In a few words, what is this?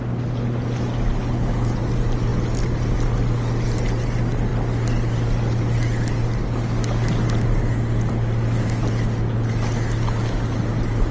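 engine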